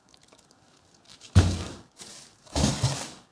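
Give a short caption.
Foil wrappers of Select soccer trading card packs crinkling and tearing as they are handled and ripped open.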